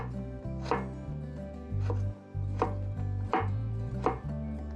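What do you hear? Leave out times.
Kitchen knife cutting carrot into thin julienne strips on a cutting board.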